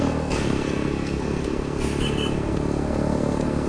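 Bajaj Pulsar motorcycle engine running through an aftermarket exhaust while riding at road speed, with a steady engine note.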